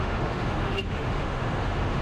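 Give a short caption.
Road noise from beneath a moving lorry, heard by a camera mounted on its chassis: tyre roar, rushing air and a low engine drone run steadily, with the drone shifting in strength now and then and one brief click late on.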